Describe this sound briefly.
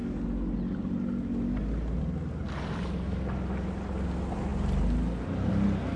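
Sea-Doo GTI 90 jet ski's engine starting to run under way, with a steady drone, water rushing and wind over the microphone.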